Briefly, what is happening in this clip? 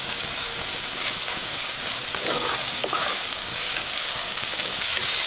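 Chopped onion and green chillies sizzling in hot oil in a clay pot, stirred and scraped with a wooden spatula.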